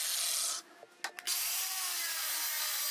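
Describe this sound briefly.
Angle grinder's cut-off wheel cutting through the rusty steel of an old reel lawn mower.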